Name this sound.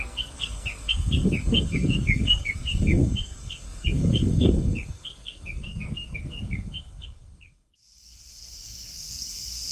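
bird and insects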